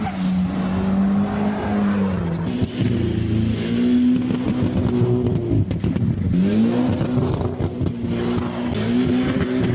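Second-generation Mitsubishi Eclipse's four-cylinder engine held at high revs while the car slides on a dirt and grass field. The revs dip and climb again several times, over the rough noise of the tyres throwing up dirt.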